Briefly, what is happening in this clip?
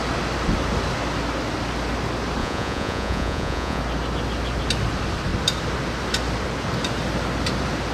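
Steady wind and rain noise.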